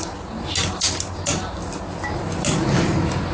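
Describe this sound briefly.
Metal kitchen tongs clicking and clinking against a stainless steel pot as pieces of boiled pork are picked out of the water, about ten sharp irregular clicks over a low hum.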